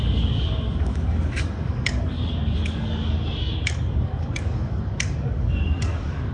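A hand lighter clicked over and over, about seven sharp clicks spaced half a second to a second apart, as it is struck to light a small firecracker's fuse.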